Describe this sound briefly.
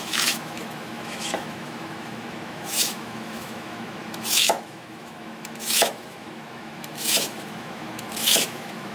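Large kitchen knife slicing through peeled onion halves on a plastic cutting board.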